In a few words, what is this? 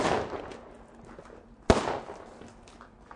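bang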